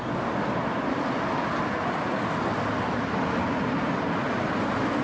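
Steady vehicle running noise, an even rushing sound without distinct tones.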